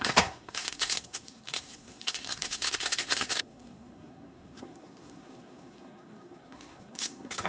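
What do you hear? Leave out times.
Handling and unwrapping of a cup ramyeon: a string of clicks, taps and rustles.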